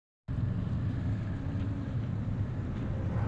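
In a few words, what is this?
sigh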